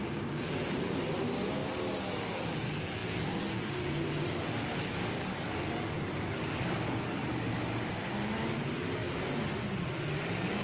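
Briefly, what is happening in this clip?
Several demolition derby cars' engines revving and running at once, a loud continuous din of many pitches rising and falling.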